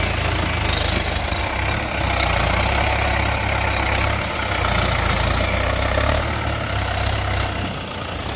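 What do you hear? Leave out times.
Diesel tractor engines running with a deep, steady rumble that shifts in tone and level a few times.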